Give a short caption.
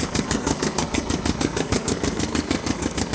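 Aircraft piston engine running steadily at a raised speed, with a fast, even stream of firing pulses.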